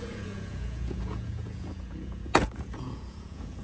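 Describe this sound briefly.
A steady low rumble.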